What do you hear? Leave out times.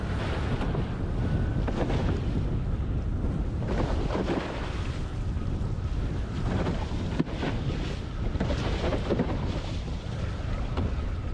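Strong wind rumbling and buffeting on the microphone during a windfoil ride, with water rushing beneath it.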